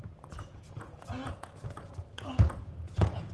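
Table tennis rally: the plastic ball clicks in a quick, fairly even run off the rackets and the table, with voices in the hall and two louder bursts near the end.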